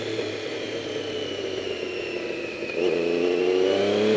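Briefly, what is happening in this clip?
Triumph Daytona 675's inline three-cylinder engine running steadily at low revs.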